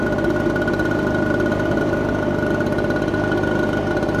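Engine running at a steady speed, a constant drone with a steady high whine over it.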